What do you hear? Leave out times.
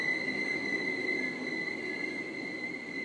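Electric multiple-unit train pulling into the platform.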